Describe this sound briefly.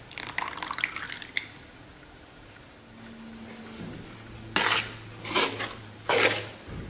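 A spoon scraping and knocking against a plastic mixing bowl while stirring oil and water into flour to make a dough: a quick, irregular run of clicks and scrapes.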